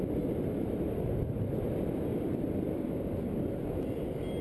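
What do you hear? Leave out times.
Steady, loud wind rumble from the airflow over a camera microphone mounted on a paraglider wing in flight.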